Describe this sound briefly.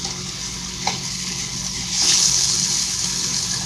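Lamb tenderloin frying in curry-seasoned oil in a stainless steel pan: a steady sizzle that swells now and then as the meat is turned, with occasional sharp clinks of a metal fork against the pan.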